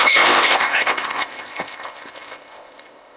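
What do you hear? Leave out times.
A car rear-ending a pickup truck, heard from the dashcam inside the car: a sudden loud crash as the hood crumples.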